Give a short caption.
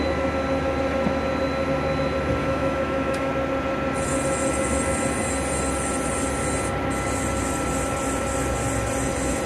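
Steady hum of a powered-up vertical machining center idling, with several steady whining tones over a low drone.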